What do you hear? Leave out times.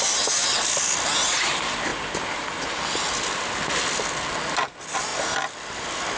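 Small electric motor and gears of a 1/24 micro crawler RC car whining as it crawls through deep snow, the pitch rising and falling with the throttle.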